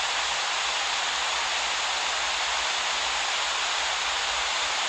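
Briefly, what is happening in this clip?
Waterfall and white-water river rapids rushing in a steady, unbroken hiss.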